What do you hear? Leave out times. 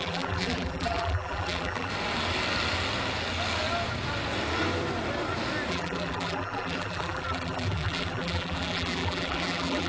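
Stock-class demolition derby cars' engines running in the arena, a steady low rumble, with the chatter of a crowd of voices over it.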